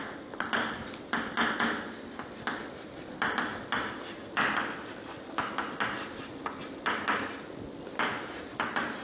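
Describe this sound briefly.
Chalk writing on a chalkboard: quick runs of sharp taps with each stroke, broken by brief pauses.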